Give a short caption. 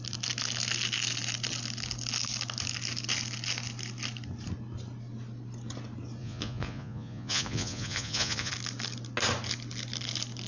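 Plastic packaging crinkling and rustling as it is handled: a padded bubble mailer and the clear plastic wrap around an e-cigarette tank.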